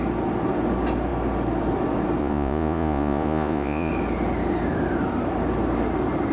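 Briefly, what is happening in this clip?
Shizuoka Railway A3000-series electric train standing at a platform, heard from inside its rear cab: a steady hum and rumble from the train's onboard equipment.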